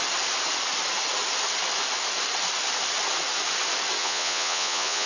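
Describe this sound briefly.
A stream rushing and splashing over rocks, a steady, loud hiss of running water.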